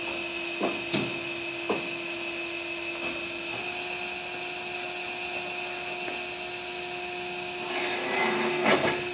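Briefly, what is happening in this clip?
Euromac CNC turret punch press.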